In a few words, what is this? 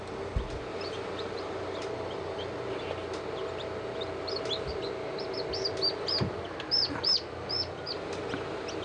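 chick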